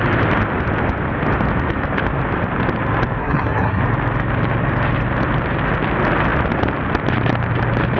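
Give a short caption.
Yamaha TDM motorcycle's parallel-twin engine running at steady road speed, heard under heavy wind noise on the microphone.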